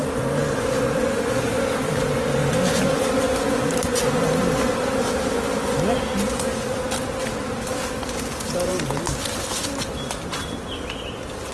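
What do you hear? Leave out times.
A colony of wild honey bees humming steadily in a cut-open tree trunk.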